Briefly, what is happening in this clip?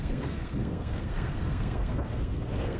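Wind buffeting the microphone while skiing fast downhill. Skis hiss and scrape through chopped-up snow, swelling several times with the turns.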